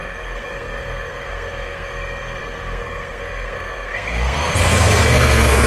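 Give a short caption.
Blade 350QX2 quadcopter's electric motors and propellers spinning at idle with a steady whine.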